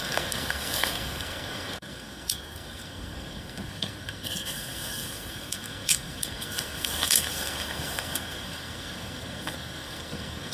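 Small fire of dry twigs crackling, with about six sharp, scattered pops, the loudest two near the middle and near the end.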